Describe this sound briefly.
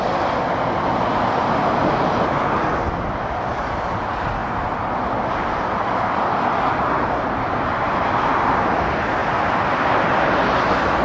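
Motorway traffic: lorries and cars passing on the carriageway, a continuous tyre and engine rush that swells and eases as each vehicle goes by.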